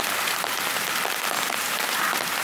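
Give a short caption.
Steady rain, with many individual drops landing in a dense run of sharp ticks.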